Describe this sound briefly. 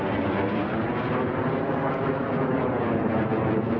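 Loud roar of an airplane flying overhead, the tone sweeping slowly as it passes.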